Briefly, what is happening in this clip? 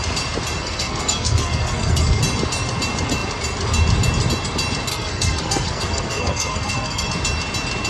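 Freight boxcars rolling slowly on yard track, a steady low rumble with soft swells as wheels pass.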